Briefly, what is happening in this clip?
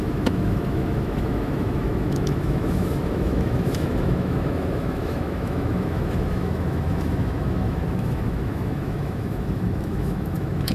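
Steady low rumble of a motor vehicle driving along a road, engine and tyre noise, with a few light clicks and rattles.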